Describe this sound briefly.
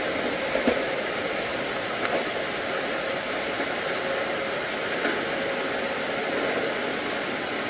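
Electric SkyTree Train 634 passing close by as it accelerates after departure, its wheels clicking over the rail joints.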